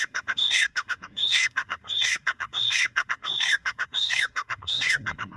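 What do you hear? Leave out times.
Grey francolin calling.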